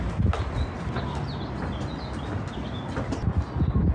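Footsteps on a wooden boardwalk, a few irregular thumps, with birds chirping in short high calls in the middle stretch.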